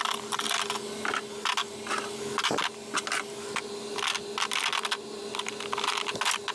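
Irregular clicks, clacks and rustles of makeup bottles and tubes being handled in a clear plastic drawer organizer, over a steady low hum.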